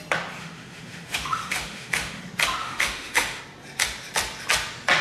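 Chef's knife rough-chopping small sweet peppers on a cutting board: about ten sharp knocks at an uneven pace.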